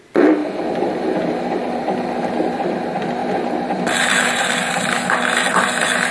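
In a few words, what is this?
phonograph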